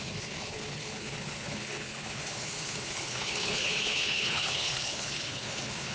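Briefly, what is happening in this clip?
N scale model train running along the track.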